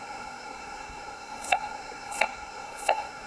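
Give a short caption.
Kitchen knife chopping a cucumber on a wooden cutting board: a light tap.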